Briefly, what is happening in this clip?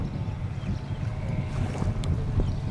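Motor engine running steadily under load with a faint hum above it, and wind buffeting the microphone.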